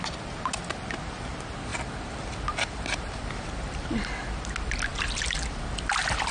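Shallow water trickling and dripping off a large pearl mussel as it is lifted from the water, with small scattered splashes. Near the end comes a denser burst of splashing from a hand in the water.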